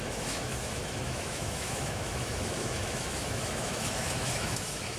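Freight train of autorack cars rolling past close by: a steady loud rumble of steel wheels on the rails, with occasional faint clicks.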